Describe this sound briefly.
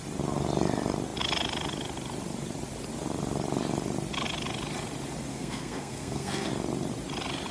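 Domestic cat purring softly and steadily while dozing.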